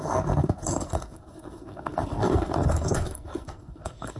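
Hands pushing a pair of booties into a stuffed shoulder bag and pressing its top down: irregular rustling and soft knocks, loudest between about two and a half and three seconds in.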